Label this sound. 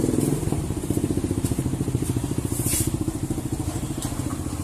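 motorcycle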